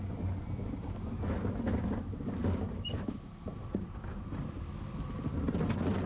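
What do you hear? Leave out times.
A plastic garden-waste wheelie bin trundled over tarmac on its wheels, rumbling and rattling, with the Dennis Eagle Elite 6 refuse lorry's diesel engine running steadily underneath.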